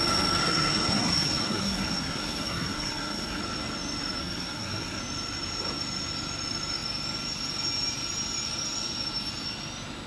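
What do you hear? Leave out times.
A train passing.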